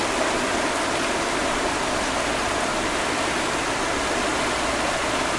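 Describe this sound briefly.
A stream running over rocks: a steady rush of water.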